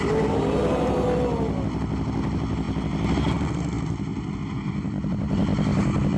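Motorcycle engines idling in stopped traffic, a steady low running sound close by. About half a second in, a brief wavering whine from another vehicle passes over it.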